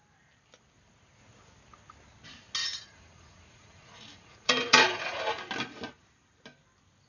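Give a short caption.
Metal ladle clinking and scraping against a large metal cooking pot as a thick squid roast is stirred.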